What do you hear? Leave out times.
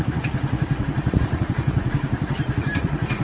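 Motorcycle and auto-rickshaw engines idling in a steady low rumble at a closed railway level crossing. Scattered sharp metallic clicks and clanks come from the hand-cranked gate winch being worked.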